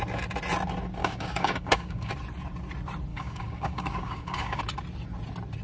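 A mystery snow globe's cardboard box and packaging being opened by hand: scattered scrapes, taps and rustles of cardboard and paper, over a low steady hum.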